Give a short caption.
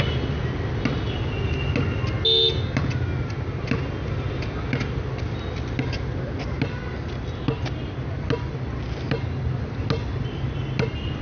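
A basketball bouncing on a hard outdoor court as it is dribbled, one sharp bounce at a time.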